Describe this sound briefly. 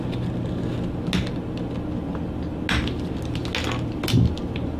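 Small sharp clicks and taps of a plastic measuring spoon and a spice jar as onion powder is opened and scooped out.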